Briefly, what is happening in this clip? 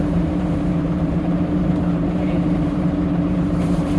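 Scania DC9 9.3-litre inline-five diesel engine of a double-decker bus idling steadily, a constant low hum with an even rumble and no revving.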